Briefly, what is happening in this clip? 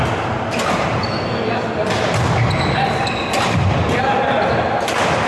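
Badminton rallying in a sports hall: irregular sharp racket strikes on a shuttlecock and short squeaks of shoes on the court floor, echoing in the large hall.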